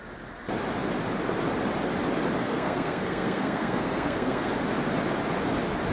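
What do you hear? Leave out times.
A creek in flood after heavy rain, brown water rushing and churning.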